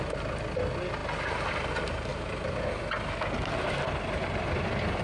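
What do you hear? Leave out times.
Toyota Land Cruiser Prado crawling slowly down a steep dirt track.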